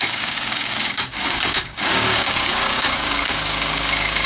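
CT-8700 direct-drive industrial lockstitch sewing machine stitching, with sharp clicks. It stops about a second in and runs again from about two seconds in, going back and forth as its manual bar-tack button is pressed.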